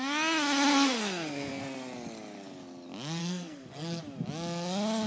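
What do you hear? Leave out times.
A radio-controlled car's small combustion engine revving up and down over and over as it drives.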